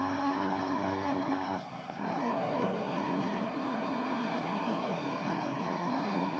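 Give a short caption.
A 66cc two-stroke motorized-bicycle engine running under way.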